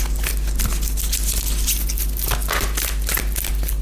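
A deck of oracle cards being shuffled by hand: irregular papery clicks and slides of cards against each other, a few a second, with a sharper snap near the middle.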